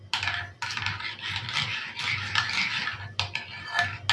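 Metal spoon stirring a thick crème fraîche and fromage blanc mixture in a ceramic bowl: continuous scraping and rubbing against the bowl, with a few sharp clinks that ring briefly.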